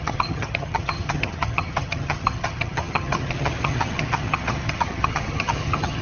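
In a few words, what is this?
horse hooves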